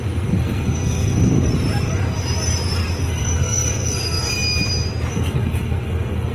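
Passenger train's steel wheels squealing on the rails, a high, wavering squeal that fades out near the end, over the steady low rumble of the carriage, heard from inside the carriage.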